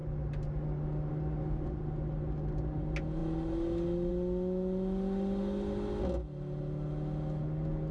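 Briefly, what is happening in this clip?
Mercedes-AMG A 45's turbocharged 2.0-litre four-cylinder accelerating, its pitch climbing slowly.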